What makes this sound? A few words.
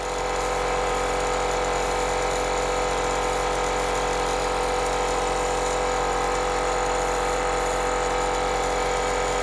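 air compressor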